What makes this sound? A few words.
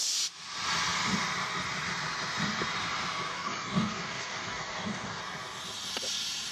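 steam locomotive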